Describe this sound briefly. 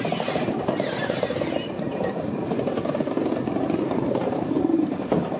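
LMS Fowler 4F 0-6-0 steam locomotive No. 43924 rolling slowly past at close range, its wheels and motion clattering and knocking steadily.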